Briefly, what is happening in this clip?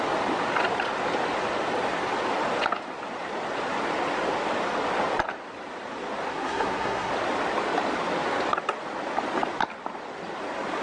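Steady rushing of flowing water, broken by about six sharp clicks or knocks.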